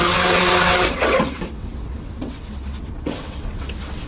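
Stick blender motor run in one short burst of about a second and a half, a steady hum with a whirring hiss, mixing cold process soap batter.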